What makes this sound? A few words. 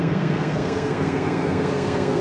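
motorcycle engine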